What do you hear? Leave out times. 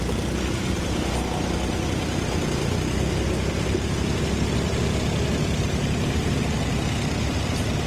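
Ford 3000 tractor's three-cylinder engine running steadily under load as it pulls a plough through stubble.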